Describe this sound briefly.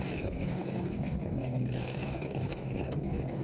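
Car engine heard from inside the cabin while driving, its note rising and falling through gear changes and throttle lifts, with road and tyre noise underneath.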